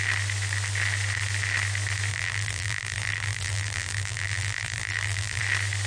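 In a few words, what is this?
noise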